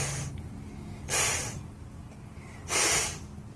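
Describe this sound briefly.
A young child blowing through a small plastic bubble wand.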